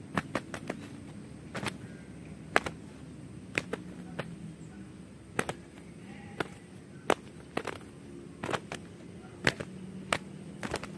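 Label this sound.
dove wings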